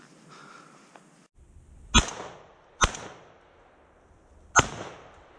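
Three gunshots, the second close behind the first and the third about a second and a half later, each followed by a short echo. They are hunting shots at a black squirrel running through the treetops, the first ones missing before it is hit.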